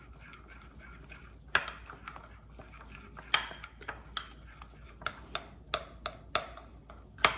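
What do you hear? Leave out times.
Metal spoon stirring a thick honey mixture in a glass bowl, clinking irregularly against the glass.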